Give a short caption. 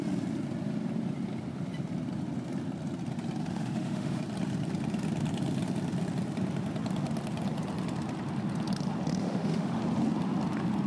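Loud, steady engine noise from a long column of motorcycles, mostly cruisers, riding slowly past one after another.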